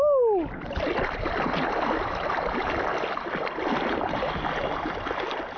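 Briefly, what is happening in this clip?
Hands paddling a surfboard through the water: steady splashing and gurgling from the arm strokes right at the water's surface.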